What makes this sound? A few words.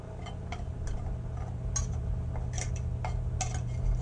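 cutlery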